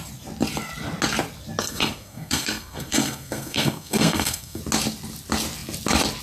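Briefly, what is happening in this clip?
Metal spoon stirring and scraping through a stiff, crumbly yeast dough as flour is worked in.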